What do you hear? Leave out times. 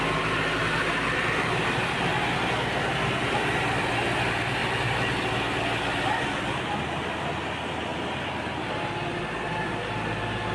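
John Deere 5405 tractor's diesel engine running loudly and steadily.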